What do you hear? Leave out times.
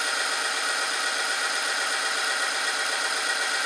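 Oil-film strength test machine running under load: its electric motor spins a steel ring through engine oil while a weighted lever presses a test sample against it, giving a steady high whine with a mechanical rattle. The oil heats from the friction as the test goes on.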